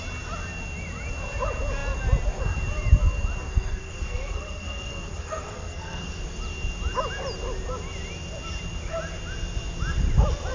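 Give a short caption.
Flywing FW450 electric RC helicopter flying high overhead, heard as a thin steady whine. Over it come many short rising-and-falling animal calls, and under it a low uneven rumble.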